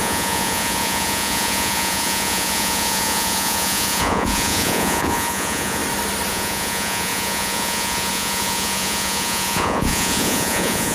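Carpet-cleaning extraction wand spraying and vacuuming carpet: a steady hiss with a constant drone. A few short louder sounds come about four and five seconds in and again near the end.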